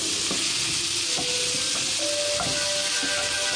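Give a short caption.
Asparagus sizzling in oil in a frying pan while a wooden spatula stirs it, scraping and knocking against the pan. A steady hiss runs under scattered clicks.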